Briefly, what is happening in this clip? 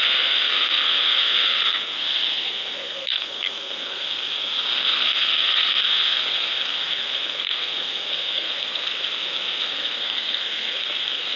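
Underwater noise heard through a GoFish camera's sealed housing.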